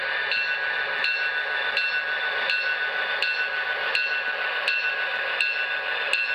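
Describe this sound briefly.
HO scale model diesel locomotive running along its track.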